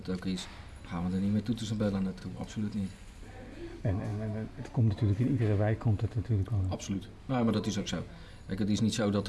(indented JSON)
{
  "title": "Wijkagent Arthur is gespitst op geluiden",
  "date": "2011-09-09 15:30:00",
  "description": "Wijkagent Arthur vertelt over de geluiden van de Stevenshof en hoe hij luister als agent",
  "latitude": "52.15",
  "longitude": "4.45",
  "altitude": "1",
  "timezone": "Europe/Amsterdam"
}